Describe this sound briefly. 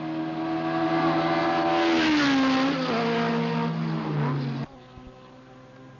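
A car passing at speed. Its engine note builds as it approaches, drops in pitch as it goes by.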